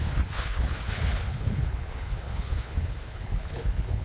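Wind rumbling on the microphone, with faint rustling and soft footsteps in the first second or so.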